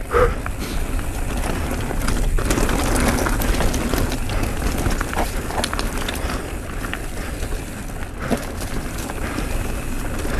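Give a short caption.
YT Jeffsy 29 enduro mountain bike descending a rocky dirt trail: tyres rolling over gravel and stones, with frequent sharp knocks and rattles from the bike over bumps. The loudness rises and falls with the terrain.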